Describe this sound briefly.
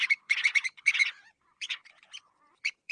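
Mouse squeaking: short, high-pitched squeaks.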